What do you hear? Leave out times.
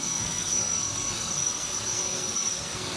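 Steady running noise of a PVC profile extrusion line.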